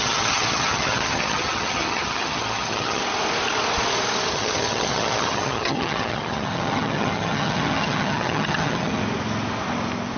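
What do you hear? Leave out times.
Chevrolet Vortec 5.3-litre V8 idling steadily, heard from the engine bay.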